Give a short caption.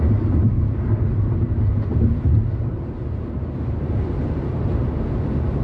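A car driving at freeway speed: a steady low rumble of tyres on the road and engine.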